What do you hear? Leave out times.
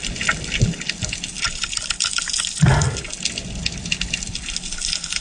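Water heard through a submerged camera.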